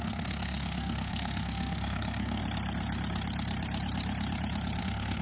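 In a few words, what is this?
aircraft engine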